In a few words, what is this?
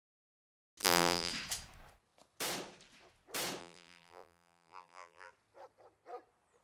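gunshot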